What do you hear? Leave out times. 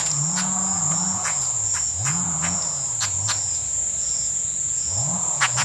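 Insects droning with a steady high-pitched buzz, faint.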